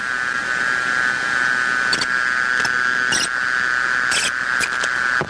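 Steady high-pitched whine on the aircraft radio channel, with a few short crackles of static over it.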